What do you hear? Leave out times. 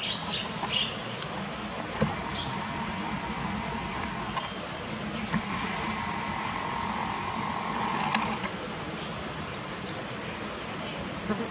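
Forest insects in a steady, high-pitched chorus.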